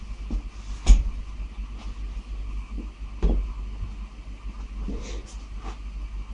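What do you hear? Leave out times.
Scattered knocks and clicks of tools being handled off to the side on a workbench. Three stand out.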